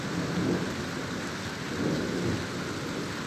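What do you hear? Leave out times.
Thunderstorm.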